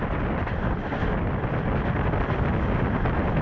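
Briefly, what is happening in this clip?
Steady rush of wind at the open window of a passenger coach running at speed, buffeting the microphone over the rumble of the train's wheels on the rails.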